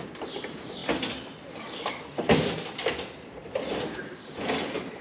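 A few clunks and scrapes from a semi truck's tilt-forward fiberglass hood being handled, its hinge supports broken. The loudest knock comes about two and a half seconds in.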